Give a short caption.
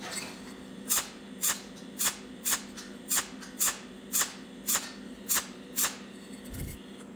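Cold welding machine firing pulse after pulse through its tungsten-electrode torch onto metal, with filler wire fed into the joint.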